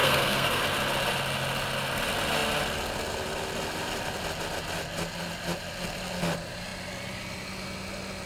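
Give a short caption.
Countertop electric blender running, blending a smoothie.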